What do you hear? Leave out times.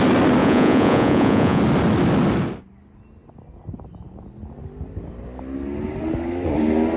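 Yamaha R1's 1000cc cross-plane-crank inline-four with a decat link pipe and Akrapovic silencer, accelerating hard under heavy wind noise.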